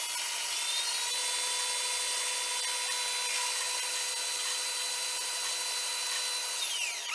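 Vertical milling machine taking a skim cut with a face mill on a cold-rolled steel block under table power feed: a steady high machine whine over a thin hiss. A higher tone joins about half a second in and glides down in pitch as it stops near the end.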